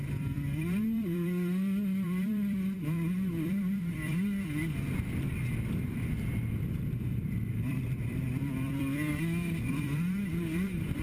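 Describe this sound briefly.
Two-stroke motocross bike ridden hard, its engine pitch rising and falling over and over as the throttle is opened and shut, with buffeting noise on the helmet-mounted camera.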